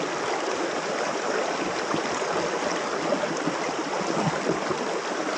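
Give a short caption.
A shallow mountain stream runs steadily over stones.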